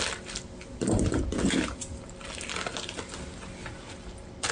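Silver deco mesh rustling and crinkling in short bursts as it is handled and spread out, with a few light clicks near the end.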